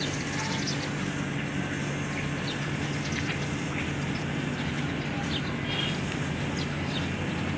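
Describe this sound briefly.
Steady low background hum and hiss with a few faint, short chirps scattered through it, and no clear meowing.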